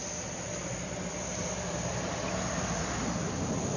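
A steady low rumble of background noise with a faint hiss above it, growing slightly louder toward the end.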